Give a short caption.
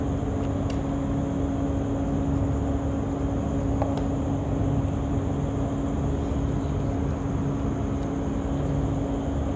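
A steady mechanical drone with a constant hum and a faint high whine, as from a running electric motor, with a few faint clicks over it.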